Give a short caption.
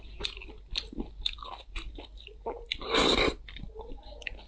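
Close-miked chewing and wet mouth sounds of a person eating seasoned marrow bones and meat: many small sharp clicks with several louder bursts.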